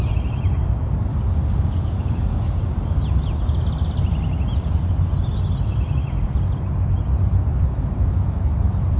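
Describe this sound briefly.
Steady low outdoor rumble with birds chirping in short bursts a few times.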